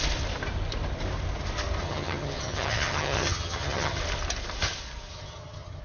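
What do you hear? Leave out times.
Demolition excavator running with a heavy rumble as its attachment tears into the building, with cracks and crashes of breaking timber and falling debris.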